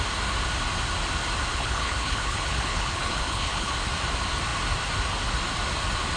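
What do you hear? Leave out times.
Steady white noise for lulling a baby to sleep: an even rushing hiss over a deep rumble, with a few faint steady tones, like a running engine or motor, and no change in level.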